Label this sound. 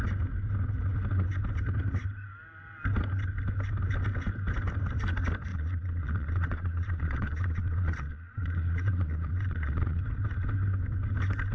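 engine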